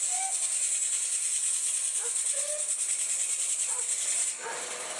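Large circular saw blade, driven by a steam traction engine, cutting through a log with a steady high-pitched whine that stops about four and a half seconds in as the cut ends, leaving the saw running free.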